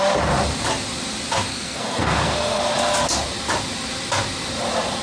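A few sharp knocks and clicks and two short rumbling sweeps over a steady background hum.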